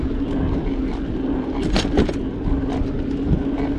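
Mountain bike rolling along a paved road: steady tyre and road noise with a low rumble and a faint steady hum, and a short sharp rattle about two seconds in.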